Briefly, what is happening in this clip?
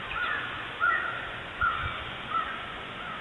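Crows cawing: a long run of short, repeated caws, faint over a quiet field.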